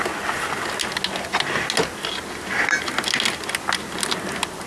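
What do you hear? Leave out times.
A bungee cord's metal hooks and the plastic wiring loom clicking, clinking and rustling as the cord is hooked around an engine-bay wiring harness.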